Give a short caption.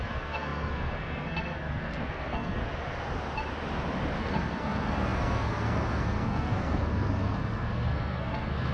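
Road traffic on a multi-lane street.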